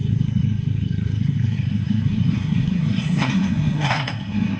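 Toyota Sienta idling through an aftermarket racing exhaust with a double muffler and no resonator, giving a steady, deep bass rumble. Two short sharp sounds break in over it about three and four seconds in.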